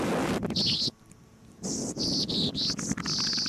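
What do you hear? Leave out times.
Experimental musique concrète built from several tracks recorded on tape, with no samples or effects. Abrupt cuts jump between noisy fragments and high whistling tones.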